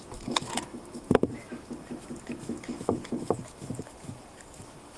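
A 10-month-old Belgian Malinois gnawing and chewing a raw beef rib bone, with irregular short clicks and knocks of teeth on bone and meat. The loudest, a sharp crunch, comes about one and a half seconds in.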